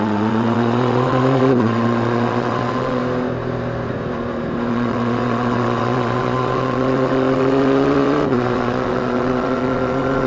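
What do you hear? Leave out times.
2021 Yamaha MT-09's 890 cc three-cylinder engine through its stock exhaust, under way.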